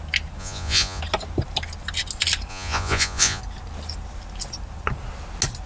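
Plastic wiring connectors and the wiper switch housing being handled: scattered light clicks and rattles, with three sharper clicks spread over the stretch, over a steady low hum.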